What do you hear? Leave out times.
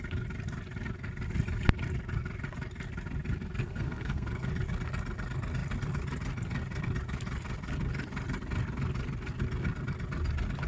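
A small fishing boat's engine running steadily, a low rumble with a faint steady hum above it.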